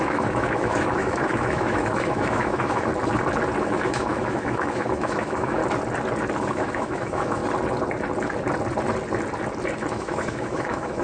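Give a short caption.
Tinola, a chicken soup, boiling steadily in a stainless steel pot, with a continuous bubbling simmer while a metal ladle skims off the fat.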